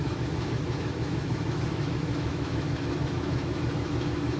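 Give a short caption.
A homemade magnet-coupled crankshaft engine running, turned by a small electric motor through magnets rather than a belt or gears.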